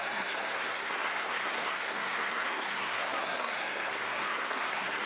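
Large theatre audience applauding steadily: a dense, sustained ovation at a curtain call.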